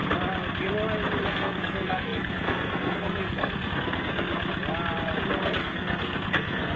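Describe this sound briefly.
A small engine running steadily at idle-like speed, a constant hum throughout, with faint voices in the background.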